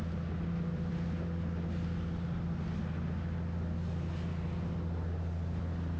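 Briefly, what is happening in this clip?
A ferry's engine droning steadily under a hiss of water and wind.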